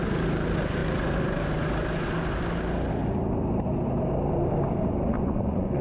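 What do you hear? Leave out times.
A racing engine running continuously at speed, with a high rushing hiss that comes and goes several times.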